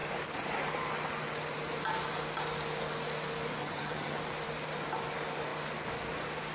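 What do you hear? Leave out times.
A ladle gently turning cooked fish biryani rice in an aluminium pot, with a few short clicks of the ladle knocking the pot over a steady hiss.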